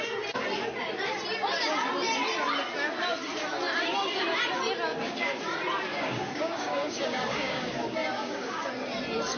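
Overlapping chatter of many voices, children's among them, in a large room, with no single voice standing out.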